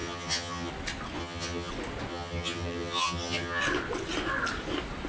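A person chewing a crisp apple slice close to the microphone: irregular crunchy clicks, one sharper crunch a little past three seconds in.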